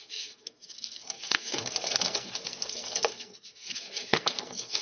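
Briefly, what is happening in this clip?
Blocks of dyed gym chalk being crushed and crumbled by hand: dry crunching and crackling of chalk breaking into pieces and powder.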